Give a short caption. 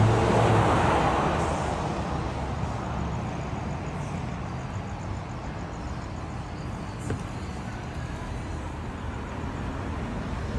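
Street traffic.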